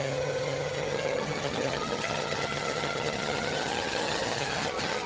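Vintage racing motorcycle engine running loudly at a steady fast idle, then blipped on the throttle in quick rising-and-falling revs near the end.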